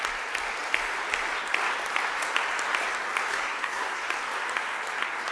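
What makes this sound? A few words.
applause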